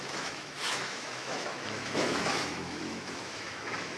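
Rustling and scuffing of cotton gis and bodies shifting on foam mats as jiu-jitsu partners grapple on the floor, with a louder swell of rustle a little past the middle.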